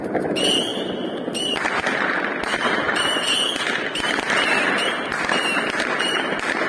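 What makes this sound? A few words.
fountain firework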